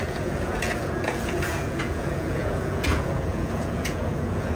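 Scattered light clicks and taps of a metal spatula against a metal tray, with one sharper knock about two and a half seconds in, over steady kitchen background noise.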